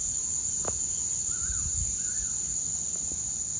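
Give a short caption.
Steady high-pitched insect chorus at dusk.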